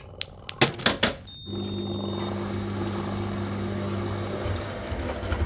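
A few sharp clicks and knocks, a short high beep, then a washing machine starting up: a steady motor hum, with low thuds from the tumbling drum in the last couple of seconds.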